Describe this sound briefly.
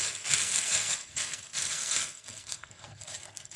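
Thin plastic freezer bag rustling and crinkling as it is handled and filled with strawberries by hand.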